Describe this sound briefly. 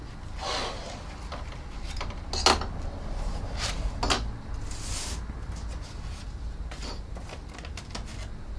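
Book cover boards, paper squares and metal bulldog clips being handled: short rustles and slides of paper, with scattered light clicks and taps.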